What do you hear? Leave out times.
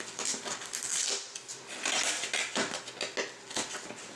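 Packaging being handled and pulled open by hand: irregular crinkles and clicks.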